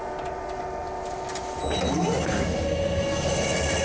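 Electric main actuator of a trash compactor starting up about one and a half seconds in with a short rising whine, then running steadily as it drives the compaction ram down. A fainter steady hum comes before it.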